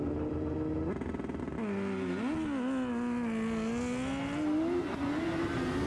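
2002 Yamaha YZF-R1 inline-four engine at full throttle on a drag-strip run, its pitch climbing through the revs and dropping sharply at each upshift, with shifts near the middle and about four and a half seconds in.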